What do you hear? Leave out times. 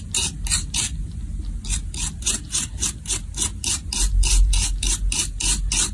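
Toothbrush bristles scrubbing caked dust off a laptop's cooling fan blades and housing.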